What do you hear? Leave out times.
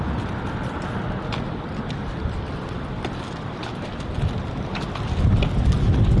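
Wind buffeting the camera microphone in a heavy, fluctuating low rumble, with road traffic passing.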